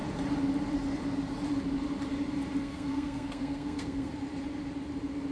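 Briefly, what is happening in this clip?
Steady low mechanical hum: a constant drone note over a low rumble, slowly growing fainter.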